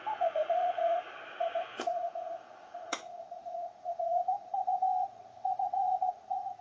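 Ten-Tec Century 21 transceiver receiving a Morse code (CW) signal: one beat tone near 700 Hz keyed on and off, its pitch sliding as the main tuning knob is turned. Receiver hiss stops about one and a half seconds in, and there are two sharp clicks about a second apart.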